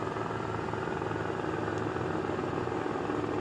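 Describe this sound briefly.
A vehicle engine running at idle close by.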